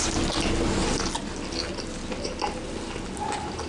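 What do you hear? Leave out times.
A person chewing a mouthful of sambal-covered fried chicken.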